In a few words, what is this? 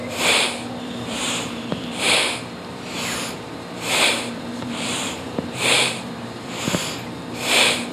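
breathing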